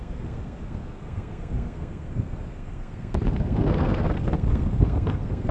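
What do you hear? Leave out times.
Strong wind buffeting the camera microphone in gusts.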